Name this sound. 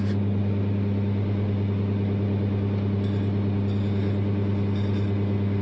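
wood lathe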